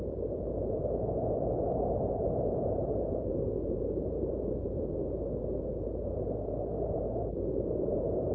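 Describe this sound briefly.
Wind blowing in a steady low rush that swells and eases in slow gusts.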